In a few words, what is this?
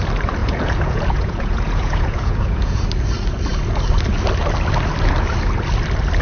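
waves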